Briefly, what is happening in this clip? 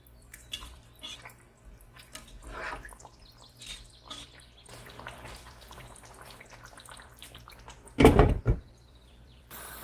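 Kitchen handling sounds: water splashing and dripping amid scattered light clinks.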